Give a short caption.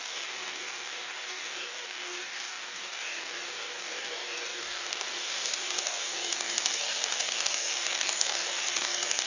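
Model trains of the 787 series and 813 series running on the layout track: a steady fine rattle of small wheels on the rails with a faint steady motor hum.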